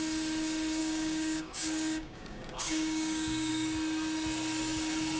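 Trolley car's air whistle blown in three blasts: a long one, a short one, then another long one. It is a steady pitched tone over a hiss of air.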